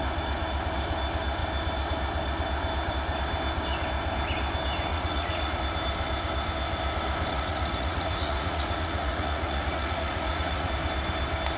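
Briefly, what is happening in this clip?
CSX diesel freight locomotive approaching under power: a steady pulsing low engine rumble with a constant whine above it.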